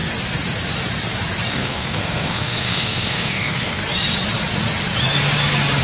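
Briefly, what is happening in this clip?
Steady high hiss of outdoor ambience.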